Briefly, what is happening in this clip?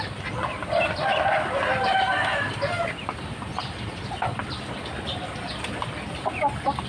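Chickens clucking and calling in a mixed poultry pen, many short scattered calls.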